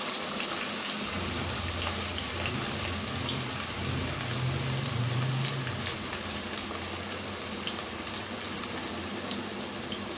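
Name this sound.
frying onions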